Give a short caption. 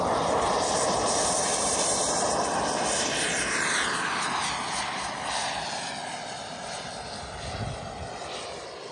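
JetCat 180 turbine of a large L-39 Albatros model jet making a pass.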